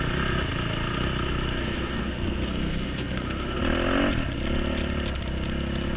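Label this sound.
engine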